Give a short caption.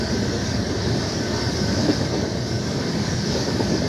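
Steady running noise of the Jan Shatabdi express train under way, heard from inside a passenger coach: wheels rolling on the rails with a clickety-clack.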